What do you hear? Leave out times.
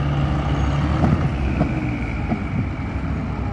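Massey Ferguson 260 tractor's diesel engine running steadily under heavy load, pulling a fully loaded soil trolley heavy enough to lift the tractor's front wheels off the ground.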